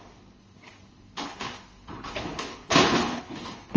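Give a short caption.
Housing cover panels of a Soprano laser machine being pushed and pulled by hand, giving a string of irregular knocks, thumps and rattles as the panels shift and catch.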